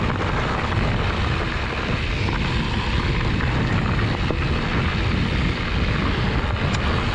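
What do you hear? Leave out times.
Wind rumbling on the microphone, mixed with tyre and trail noise from a mountain bike rolling along a dirt trail; a steady, mostly low rumble.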